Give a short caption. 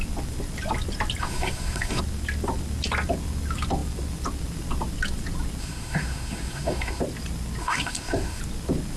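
Water lapping and dripping at a small fishing boat over a steady low rumble, with scattered small clicks and knocks.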